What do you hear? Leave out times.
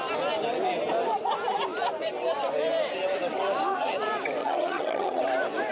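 Indistinct chatter: several voices talking over one another throughout, with no single clear speaker.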